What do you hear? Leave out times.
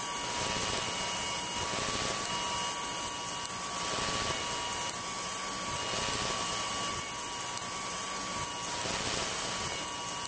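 Steady electrical buzz and hiss of a glowing neon sign, with a few thin high tones running through it and faint flickering surges now and then.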